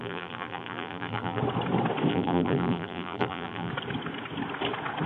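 Chalk writing on a blackboard: faint, irregular scratching and tapping strokes.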